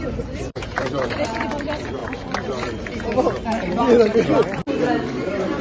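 Several people talking at once in overlapping, indistinct chatter, broken by two very brief dropouts in the sound, about a second in and near the five-second mark.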